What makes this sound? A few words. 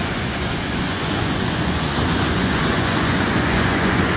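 ocean waves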